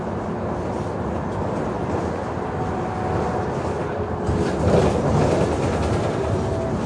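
Diesel engine of a Mercedes-Benz O345G articulated bus idling while the bus stands still: a steady low rumble that swells briefly about four and a half seconds in.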